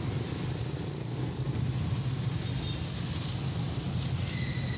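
A vehicle engine running steadily, with street traffic noise around it.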